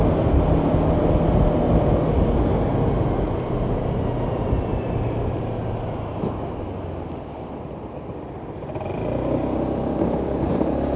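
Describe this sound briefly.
Honda PCX 125 scooter's single-cylinder engine running on the move, with wind and road rush.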